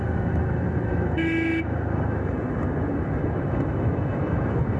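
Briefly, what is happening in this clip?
Classic Legends Yezdi Roadster's single-cylinder engine running under way with steady road and wind noise, the engine note easing off and picking up again a few times.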